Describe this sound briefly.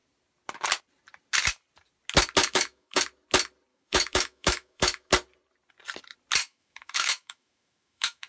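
WE Tech G19 gas blowback airsoft pistol firing, each shot a sharp crack as the gas cycles the slide.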